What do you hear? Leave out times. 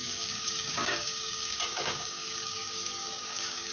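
Pork pieces sizzling as they fry in oil in a metal wok, stirred with a metal ladle that scrapes and clinks against the pan. The sizzling grows gradually quieter.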